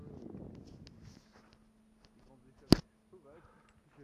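A single sharp knock, short and much louder than anything else, about three seconds in, after a stretch of indistinct talking.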